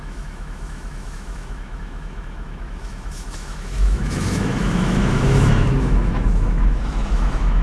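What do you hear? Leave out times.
A car engine idling steadily.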